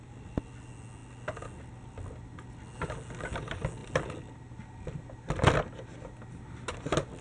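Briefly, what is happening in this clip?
Plastic toy articulated trolleybus rolled over plastic Lego train tracks, its wheels knocking on the rails in irregular clicks and clacks.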